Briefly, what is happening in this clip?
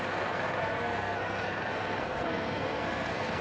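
Caterpillar 336 hydraulic excavator's diesel engine running under working load, rising and easing in pitch as the boom digs and swings, with a few sharp clanks.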